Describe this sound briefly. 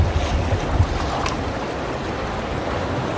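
Sea waves washing in against the shore, with wind buffeting the microphone.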